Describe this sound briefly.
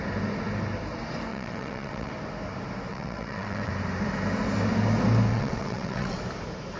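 Scania trucks driving past close by, the first a red bonneted Scania T500 pulling a trailer: diesel engine running, growing louder as it approaches and dropping in pitch as it passes.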